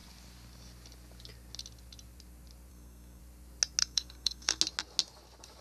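Camera handling noise: a quick run of sharp clicks and scratches a little past the middle as the recording device is gripped and moved, over a steady low hum.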